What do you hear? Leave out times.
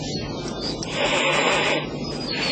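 Common ostrich hissing in threat.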